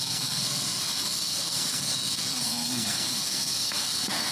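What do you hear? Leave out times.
Outdoor ambience.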